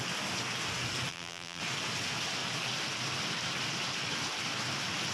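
Heavy rain pouring steadily: a dense, even hiss of rain hitting the ground.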